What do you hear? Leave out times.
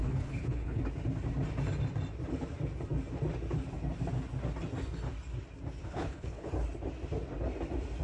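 Wheels of a historic Pullman passenger car rolling on the track, heard from its open rear observation platform: a steady heavy rumble with continuous clickety-clack and a few sharper knocks.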